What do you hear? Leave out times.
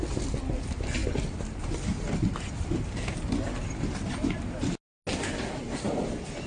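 Busy station crowd ambience: indistinct voices and general street noise with light traffic.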